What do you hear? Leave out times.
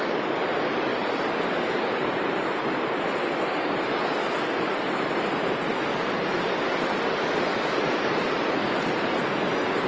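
Sea surf breaking on the shore: a steady, continuous rush of waves.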